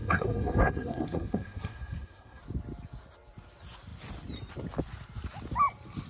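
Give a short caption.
Segugio Italiano scent hounds giving short yelps while working through scrub.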